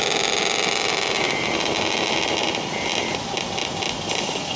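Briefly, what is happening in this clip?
Radio-controlled three-axle tipper truck driving, its motor and drivetrain running with a steady, slightly wavering whine.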